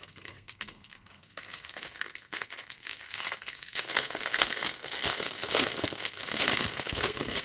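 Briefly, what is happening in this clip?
Clear plastic bags of diamond-painting drills crinkling and rustling as they are handled, loudness rising and falling irregularly.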